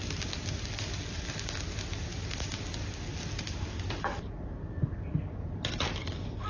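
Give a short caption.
Silicone spatula scooping and scraping fried rice out of a nonstick frying pan onto ceramic plates, with a low hiss and scattered crackling clicks.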